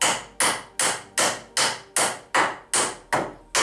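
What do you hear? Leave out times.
Hammer driving nails into a wooden timber frame.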